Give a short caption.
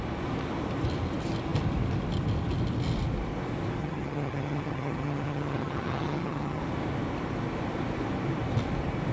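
Car driving steadily along an asphalt road: continuous engine and tyre rumble, with a few brief clicks and rattles.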